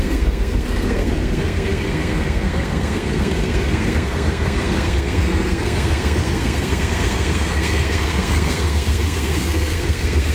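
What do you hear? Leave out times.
Freight train passing, with a steady rumble of wheels rolling on the rails.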